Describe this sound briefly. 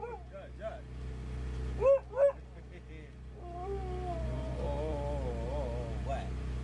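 A large dog barking in short, high bursts, mostly in quick runs of two or three.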